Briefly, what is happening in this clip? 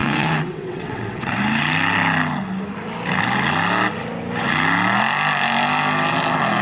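Big-block V8 of a mud-racing truck revving hard in five bursts, the pitch climbing and falling with each stab of the throttle.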